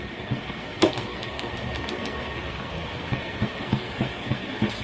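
Low, steady kitchen background noise around a pot on the stove, with one sharp click about a second in, a few light ticks after it, and a few more ticks near the end.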